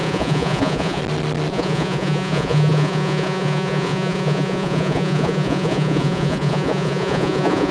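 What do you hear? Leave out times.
A flat-bottomed boat's motor running steadily at cruising speed.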